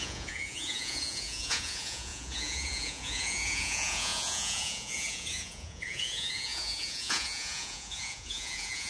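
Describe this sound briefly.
KD Summit S600 RC monster truck's motor whining, rising and falling in pitch again and again as it speeds up and slows down.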